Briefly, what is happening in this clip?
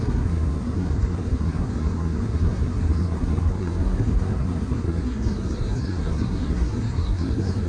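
Steady low rumble of a car driving along a road, tyre and engine noise. Groups of short high chirps come and go over it several times.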